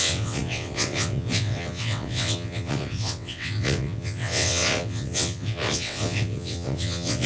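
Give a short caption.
Hand-eating of chicken curry and rice from steel plates: wet squelching and chewing, with frequent sharp smacks and clicks. A low hum pulses on and off underneath.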